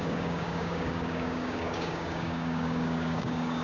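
Front passenger door of a Mercedes-Benz S65 AMG being unlatched: two sharp clicks near the end, the second and louder one as the door releases. Under it runs a steady low hum.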